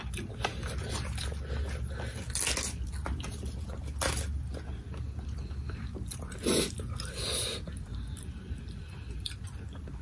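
A person chewing food quietly, with a few short, sharp crunches and clicks from the mouth, over a low steady hum.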